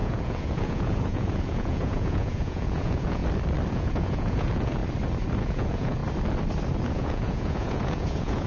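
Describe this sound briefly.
Passenger train running along the track: a loud, steady rush of wheel and rail noise with wind buffeting the microphone.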